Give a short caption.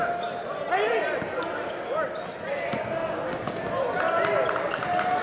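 A basketball being dribbled on a hardwood gym floor, with repeated bounces under the chatter and shouts of a crowd of spectators and players.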